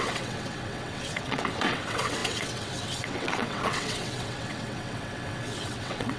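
Handling noise from a sewer inspection camera's push cable being fed down the drain line: a few sharp clicks and knocks, the loudest about two seconds in, over a steady background hum.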